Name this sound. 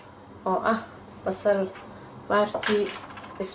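mixing bowl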